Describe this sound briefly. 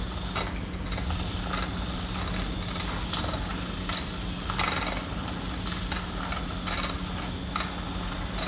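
Handheld battery milk frother whisking matcha in a glass mug, faint: a steady low motor hum with scattered light ticks.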